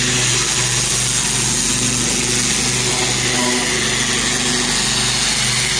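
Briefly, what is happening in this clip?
Pressure washer's small engine running steadily at full throttle, with the high-pressure spray from the wand hissing against a brick wall.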